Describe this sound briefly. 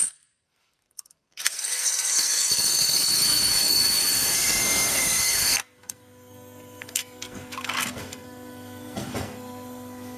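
A few short sharp taps.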